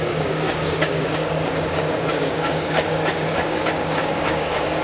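Red-hot umu stones sizzling and crackling in fa'ausi sauce in a wooden tanoa bowl as the sauce burns, with many small irregular pops. A steady low hum runs underneath.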